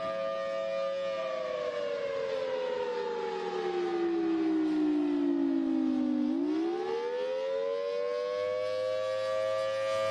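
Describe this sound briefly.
Federal Signal Thunderbolt 1000T outdoor warning siren, loud and close, sounding the attack signal.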